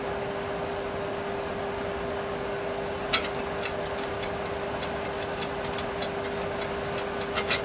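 Steady cockpit background noise in a Boeing 737 Classic flight simulator: an even rushing hum with a constant mid-pitched tone underneath. A few sharp clicks from cockpit controls being worked come through it, one just after the start, two around the middle and a quick pair near the end.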